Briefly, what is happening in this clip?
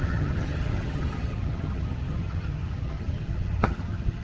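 Steady low hum of distant road traffic.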